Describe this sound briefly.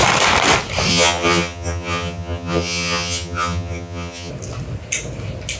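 A crinkly plastic chip bag rustling and crunchy nacho corn chips being bitten and chewed.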